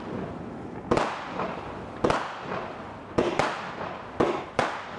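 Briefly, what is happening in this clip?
Gemstone Fireworks Eclipse, a 32-shot firework cake with 20/30 mm tubes, firing shot after shot at a steady pace.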